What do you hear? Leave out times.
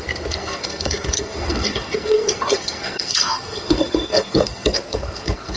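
Ballpoint pen writing and ticking off items on sticky notes on a desk: irregular scratching strokes and light taps.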